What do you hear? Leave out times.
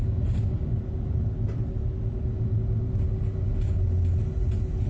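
Tram running along its rails, heard from inside the car.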